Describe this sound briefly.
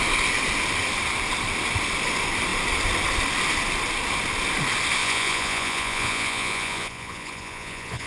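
Rushing whitewater of a river rapid heard from a kayak in the current, with a few sharp knocks or splashes from the paddle and hull.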